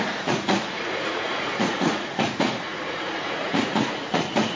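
Class 444 Desiro electric multiple unit passing, its wheels clacking over the rail joints in quick pairs, about six pairs in five seconds, over a steady rushing hiss.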